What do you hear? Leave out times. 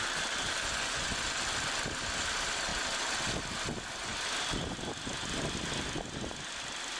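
Freshly swapped four-cylinder engine of a 1990s Nissan Altima idling steadily and very quietly.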